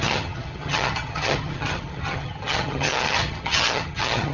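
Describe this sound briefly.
The small electric motor and plastic gearing of a Huina radio-controlled toy dump truck whirring in short bursts, one after another, over a steady low hum.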